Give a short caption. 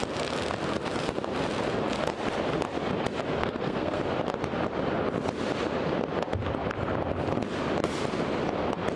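Fireworks and firecrackers going off all over a city at once: a dense, unbroken crackle of countless overlapping bangs that merge into a steady din.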